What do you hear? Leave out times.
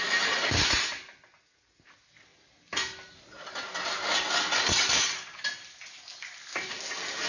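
Homemade steam-powered water pump cycling.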